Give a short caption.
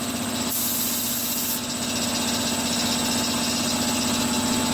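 Gravity-feed spray gun hissing as acrylic primer is sprayed onto a car door: several short bursts.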